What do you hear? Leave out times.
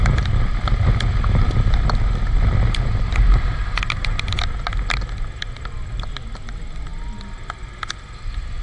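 Riding noise from a Honda Supra GTR 150 motorcycle on a wet road in the rain: a steady low rumble of wind and road noise on the microphone, with scattered sharp ticks.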